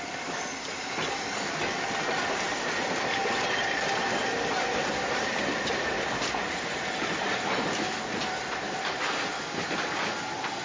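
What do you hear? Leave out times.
Hankai Tramway streetcars running over a tram diamond crossing: the wheels clack again and again over the crossing gaps under a steady high whine.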